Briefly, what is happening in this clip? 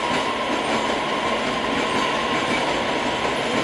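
Korail Nooriro electric multiple-unit train pulling out and running past close by, its wheels clicking over the rail joints as it picks up speed.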